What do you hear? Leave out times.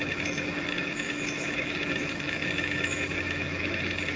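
A steady machine hum with several constant tones, unchanging throughout, and a few faint high chirps.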